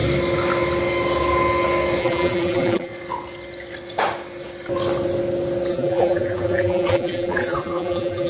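Milky green tea drink poured from a plastic jug into glass jars over cubes of cincau jelly: a steady pouring stream. It breaks off about two and a half seconds in and starts again about two seconds later.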